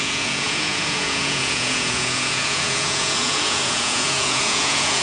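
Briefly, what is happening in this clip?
Light super stock pulling tractor's engine at full throttle pulling the sled.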